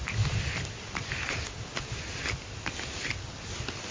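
Rubber grooming brush stroking through a cat's fur: quiet, short scratchy strokes, about two a second.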